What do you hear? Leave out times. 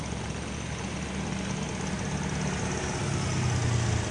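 Engine of a Mahakam river taxi boat running steadily as the boat travels past on the river.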